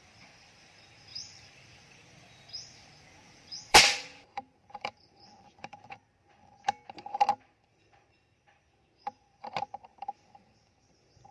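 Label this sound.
air rifle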